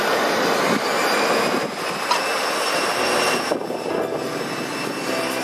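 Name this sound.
jet aircraft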